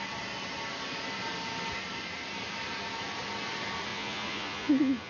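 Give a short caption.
Steady hiss of compressed air from a scuba tank flowing through a coiled hose into a large ball fender as it inflates.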